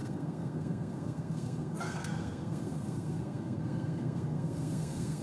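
Steady low rumble of a car being driven, heard from inside the cabin. A brief click comes about two seconds in, and a short hiss near the end.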